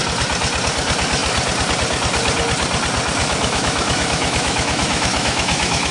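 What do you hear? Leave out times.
Diesel engine running steadily with an even, rapid beat, driving a belt-driven centrifugal irrigation pump, with water gushing from the outlet pipe.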